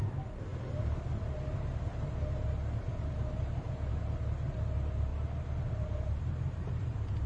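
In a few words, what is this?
boat engine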